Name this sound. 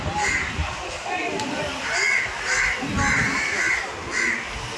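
bird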